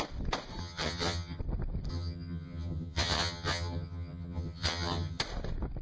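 A string of sharp cracks at irregular intervals, about nine in six seconds and partly in quick pairs, over a steady low wind rumble on the microphone.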